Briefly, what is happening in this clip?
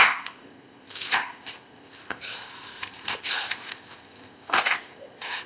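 Chef's knife cutting through frozen, frost-covered bacon on a wooden cutting board.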